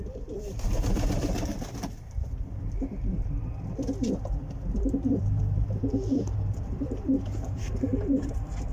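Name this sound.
pigeon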